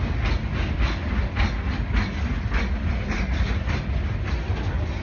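CN freight train passing at speed, its empty centerbeam flatcars rolling by with a steady low rumble and the wheels clicking over rail joints about twice a second.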